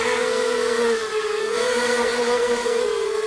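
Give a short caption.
FPV racing drone's electric motors and propellers whining steadily, heard from the craft's onboard camera. The pitch dips and climbs back several times as the throttle changes.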